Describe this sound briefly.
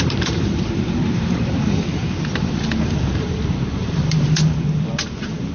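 Inside a LiAZ 5292.67 city bus under way: steady low engine and road drone, with sharp rattles and clicks from the cabin fittings.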